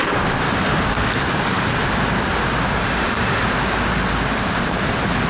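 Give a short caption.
Camp-cooking handling sounds: scattered clinks and knocks of small metal cookware and lids set down on a metal camp table, over a steady background hiss.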